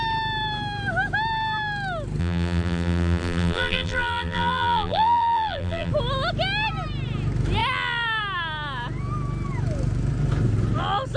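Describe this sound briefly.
Small gasoline engine of a Tomorrowland Speedway ride car running steadily under the drivers. High-pitched wordless vocal squeals and whoops, some held long and some gliding down, ring out over it throughout.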